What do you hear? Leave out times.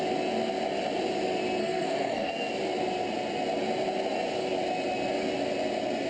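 Stainless-steel wet/dry shop vacuum running steadily at a constant pitch, its suction hose drawn over a cat's fur.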